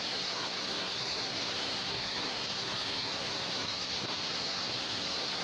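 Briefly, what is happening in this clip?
Waterfall and the rushing stream below it: a loud, steady rush of falling and tumbling water.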